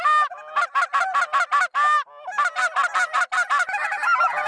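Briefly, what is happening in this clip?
A large flock of geese honking and calling, many voices overlapping almost without a break, with a few short lulls.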